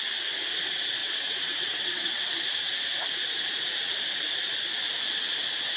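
Steady insect chorus: an unbroken high-pitched drone that does not rise or fall.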